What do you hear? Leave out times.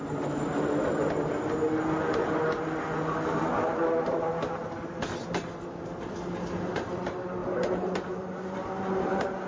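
ER2 electric multiple unit rolling past at close range. Its wheels clatter over the rail joints in irregular clicks, and steady humming tones run under the rumble.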